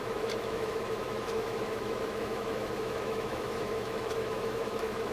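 Steady, faint electrical hum made of a few fixed tones, with a few soft ticks.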